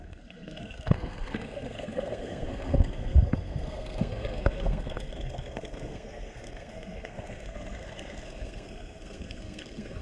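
Water sloshing and gurgling around a camera held just under the surface, heard muffled, with low thumps about a second in and again between three and five seconds in.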